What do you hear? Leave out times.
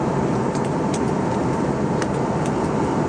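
Steady in-flight cabin noise of an Airbus A320neo: rushing airflow and engine drone, with a thin steady hum-like tone running through it.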